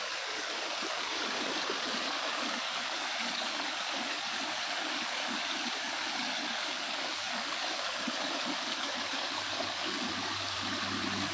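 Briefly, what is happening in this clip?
Water from rock waterfalls splashing into a pond: a steady rushing cascade.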